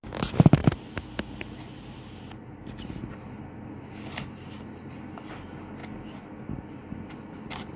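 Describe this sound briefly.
Fingers handling a laptop's flat ribbon cable and its connector on the motherboard.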